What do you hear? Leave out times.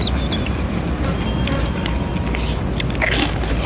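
A man eating a jumbo beef meatball in chilli sauce: mouth noises of chewing.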